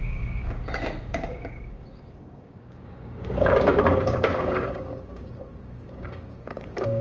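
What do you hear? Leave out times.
Outdoor ambience: birds chirping many times in quick short calls over a steady low hum.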